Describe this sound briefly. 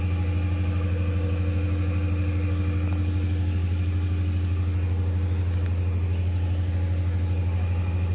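Large natural-gas generator engine running steadily under load, a low, even drone.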